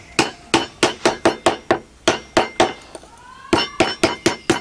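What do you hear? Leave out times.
Claw hammer tapping on the metal end fitting of a wooden bolo handle braced upright on a wooden block.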